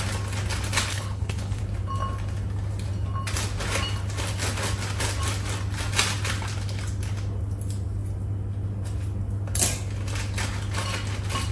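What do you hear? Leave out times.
Walnut pieces clicking and clattering from a plastic bag into a glass jar, with the plastic crinkling, in an irregular run of small ticks and a few sharper knocks.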